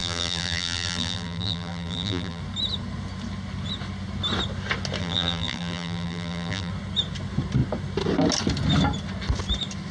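A spinning reel is cranked against a hooked redfish, giving small high squeaks and clicks every half second or so. A louder splash comes about eight and a half seconds in as the fish nears the surface.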